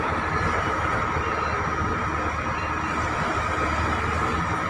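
Heavy construction machinery engines running steadily, with a steady high whine above the engine noise.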